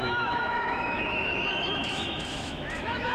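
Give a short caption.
Footballers shouting and calling to one another on the pitch, with the thud of the ball being kicked now and then. There is no crowd noise: the stands are empty.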